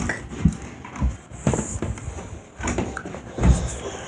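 Irregular dull thumps of footsteps walking down stairs, mixed with handling knocks from a handheld phone, about six in four seconds.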